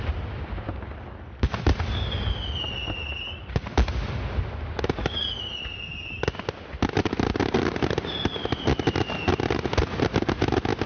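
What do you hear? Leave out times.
Daytime fireworks.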